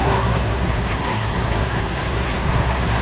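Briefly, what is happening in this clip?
Engine of a passenger river boat running at speed, a steady low drone, with the rush of its wake on the water. The sound changes abruptly several times.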